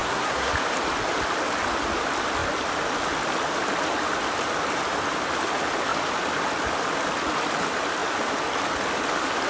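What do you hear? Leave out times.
Gentle stream of the Muscoot River flowing, a steady rushing of water that does not change.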